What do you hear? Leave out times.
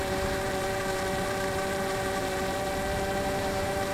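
Electric brushless motor and pusher propeller of a Multiplex EasyStar RC plane in flight, running at a steady throttle setting as one even whine over a hiss of air.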